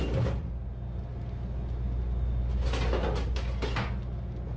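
Metal kitchen utensils clattering as a stainless steel drawer is opened and rummaged through for tongs. The clatter comes in three bursts: at the start, about two and a half seconds in, and near the end. A steady low hum runs underneath.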